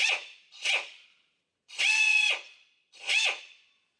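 Pneumatic air drill driving a right-angle tight-fit drill attachment, run in four short trigger bursts of whine and air hiss, the third held for about half a second. The drill is set in reverse, so the bit does not cut.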